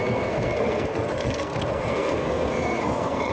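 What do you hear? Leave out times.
RC model wheel loader's sound module playing a reversing alarm, short high beeps repeating over a steady diesel engine rumble, as the loader backs up.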